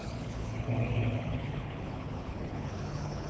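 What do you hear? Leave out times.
Street traffic.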